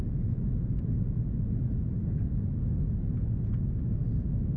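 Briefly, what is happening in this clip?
Steady low drone of an Airbus A330-200 airliner cabin during descent, heard from a window seat behind the wing: airflow and its General Electric CF6-80E1 turbofan engines.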